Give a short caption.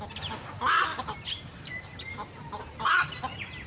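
Domestic hen calling.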